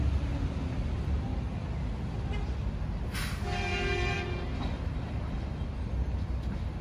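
Steady low rumble of street traffic. About three seconds in, a horn sounds once for about a second, several tones at once, beginning with a brief hiss.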